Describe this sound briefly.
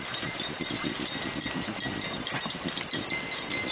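Metal jingling from the beagles' collars, a rapid, irregular patter of small clinks as the pack moves and noses about, over a low rustle of dry leaves and brush underfoot.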